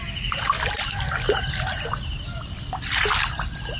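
Shallow water dripping and splashing around a person wading: scattered small drips and splashes, the sharpest about a second in, and a longer splash a little after three seconds.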